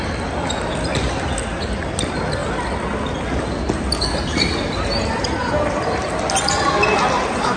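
Scattered light clicks of table tennis balls bouncing on tables and the floor, over the steady hubbub of many voices in a large, echoing hall.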